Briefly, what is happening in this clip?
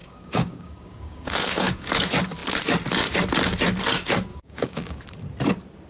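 Hands pressing and squeezing slime, giving rapid runs of wet clicks and pops.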